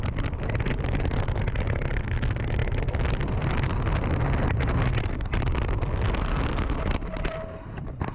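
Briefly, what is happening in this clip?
Wind buffeting the camera microphone and mountain-bike tyres running fast over a dirt trail, with frequent knocks and rattles from bumps.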